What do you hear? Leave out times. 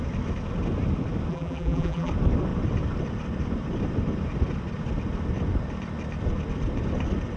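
Yamaha Taurus motorbike's engine and the surrounding motorbike traffic, a steady rumble.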